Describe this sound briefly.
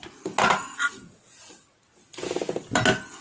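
Sharp snips and clicks of wire cutters trimming component leads, with metallic clinks and knocks as the aluminium heatsink assembly is handled.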